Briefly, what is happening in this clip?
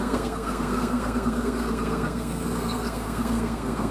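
Diesel engine of a Hino dump truck running under load on a dirt track, loud and steady.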